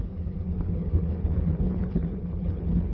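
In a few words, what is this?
wind noise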